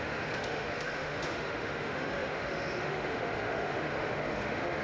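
Steady hubbub of a crowded exhibition hall: indistinct crowd chatter, with a few faint clicks about a second in.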